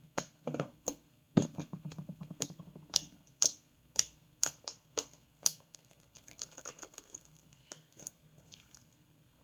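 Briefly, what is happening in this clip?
Sticky slime being kneaded and pressed by hand on a table, giving off quick, irregular clicks and pops.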